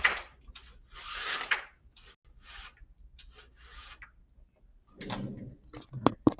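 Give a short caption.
Handling noises while a light over a document camera is adjusted.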